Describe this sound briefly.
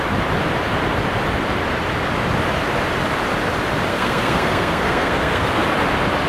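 Calm sea at very low tide.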